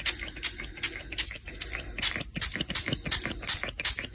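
Hand-pump spray bottle of Distress Stain ink misting over a stencil on cardstock, pumped in quick repeated hissing squirts, about four a second, with a short pause between runs.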